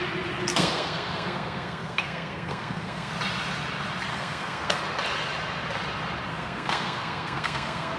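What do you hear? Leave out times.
Ice hockey practice on an indoor rink: sharp cracks of sticks hitting pucks and pucks striking the boards, about eight over the stretch, over steady background noise.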